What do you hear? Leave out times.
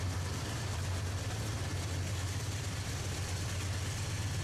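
Freight train passing: hopper and tank cars rolling by on the rails with a steady low rumble and noise of wheels on track.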